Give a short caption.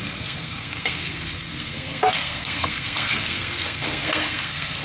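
Metal spatula scraping and knocking against a stainless steel pan as fried rice is stirred and tossed.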